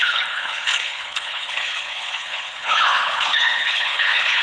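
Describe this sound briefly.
Badminton rally in an arena: sharp racket strikes on the shuttlecock and shoe squeaks on the court over a steady crowd murmur.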